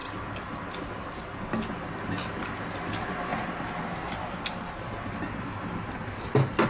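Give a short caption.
A wooden spatula stirring a simmering sauce in a pot: wet bubbling and squelching with small scrapes and clicks.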